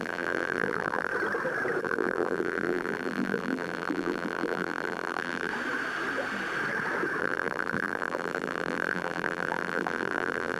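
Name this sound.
bubbles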